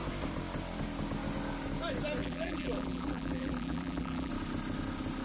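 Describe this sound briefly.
Trials motorcycle engine idling with a fast, even firing beat.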